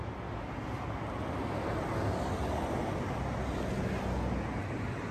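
Road traffic on a multi-lane avenue: cars and a van driving past, a steady rush of tyres and engines that swells a little in the middle.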